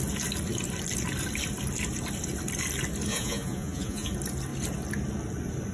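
Water pouring in a thin, steady stream into a cooking pot, trickling onto pieces of stockfish and cow skin and pooling in the bottom.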